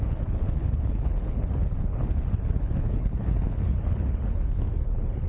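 Wind rushing over the microphone of a camera on a paraglider pilot in flight: a steady, loud, low-pitched buffeting from the airspeed, with no breaks.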